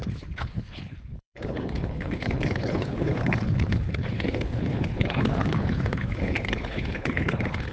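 Nordic tour skates gliding and scraping over natural black ice, a dense run of blade clicks and scrapes, with heavy wind rumble on the microphone. The sound drops out briefly about a second in.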